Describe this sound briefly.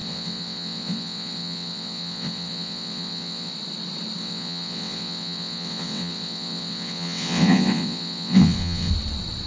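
Steady, high-pitched chorus of insects with a low steady hum beneath.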